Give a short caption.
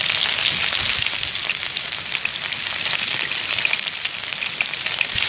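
Sausages sizzling in a frying pan.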